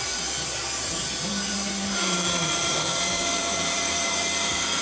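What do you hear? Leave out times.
CNC router spindle with an end mill milling the edge of a cast iron part.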